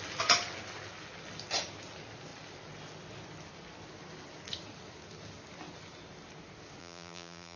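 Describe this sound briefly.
Urad dal vadas deep-frying in hot oil in a small kadai: a steady sizzle.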